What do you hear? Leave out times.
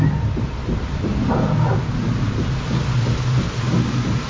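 Rushing, splashing water of a river-rapids raft ride, a steady noise with a heavy low rumble underneath.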